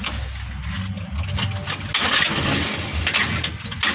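Carburetted petrol engine running with its valve cover off, the exposed rocker arms and valves adding clicking over the steady engine hum. It runs rough with a misfire, which the mechanic traces to a stuck hydraulic lifter and pushrod on one valve.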